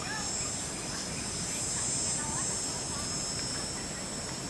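A steady, high-pitched chorus of insects buzzing and trilling, with a few faint short chirps from other calls.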